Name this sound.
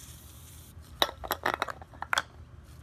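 aerosol spray can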